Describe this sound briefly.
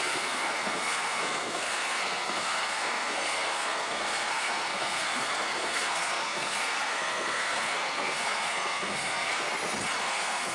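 A level-crossing bell dings steadily while an electric train runs past with a whine.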